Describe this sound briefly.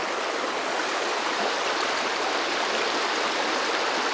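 Floodwater from an overflowing river rushing and churning across a flooded road: a steady, unbroken rush of water.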